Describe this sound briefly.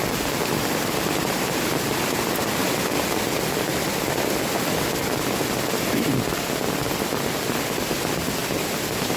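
Heavy rain falling steadily on leaves and wet ground: a dense, even hiss full of tiny drop ticks.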